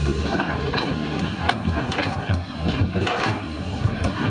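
Diesel engine of a hydraulic excavator running under load while it empties a bucket of soil and rock into a steel dump-truck bed. Knocks and clattering from the falling rock come in clusters about a second apart over the steady engine hum.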